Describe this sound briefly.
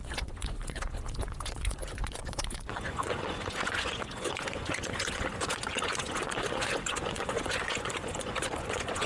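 Close-miked eating sounds: wet chewing and lip-smacking clicks, with hands squishing rice and gravy.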